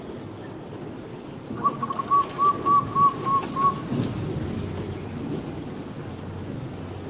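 A bird calling: a quick run of about eight short whistled notes, about four a second, starting about one and a half seconds in and lasting about two seconds. A steady high insect hiss runs underneath.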